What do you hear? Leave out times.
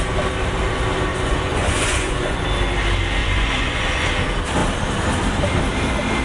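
1989 Gillig Phantom transit bus under way, its Detroit Diesel Series 50 diesel engine running with a steady drone.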